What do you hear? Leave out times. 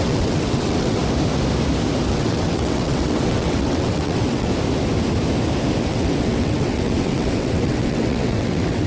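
Steady, loud rush of water from a large waterfall, an even noise with no breaks.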